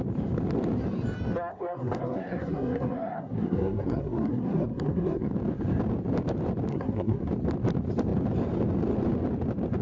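Wind buffeting the microphone, a loud steady low rumble, with a short burst of a distant voice about two seconds in.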